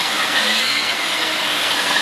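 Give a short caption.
Canister vacuum cleaner running.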